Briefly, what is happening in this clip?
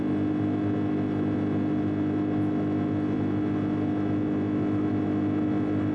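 Airbus A330-200 jet engines and airflow heard inside the passenger cabin during the climb after takeoff: a steady drone with a strong low hum.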